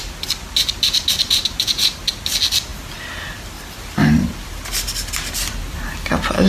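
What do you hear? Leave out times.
Pastel pencil scratching across sanded UART pastel paper in rapid short strokes during fine detail layering.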